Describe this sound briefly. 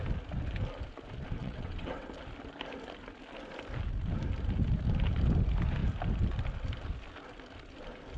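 Mountain bike ridden over rough trail, its frame and tyres rattling steadily.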